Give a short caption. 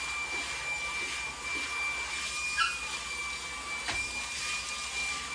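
Vacuum cleaner running steadily, its motor giving a constant high whine over a rushing hiss.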